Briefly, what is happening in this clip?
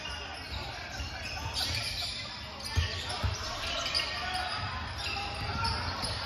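Basketball being bounced on a hardwood gym floor during play, with indistinct voices of players and spectators, all echoing in the large gym.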